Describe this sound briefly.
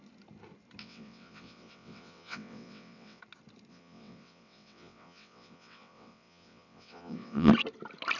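Underwater sound through a camcorder's waterproof case.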